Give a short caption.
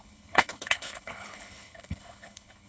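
Clicks and knocks of a plastic power-supply case lid being pressed down onto its clips.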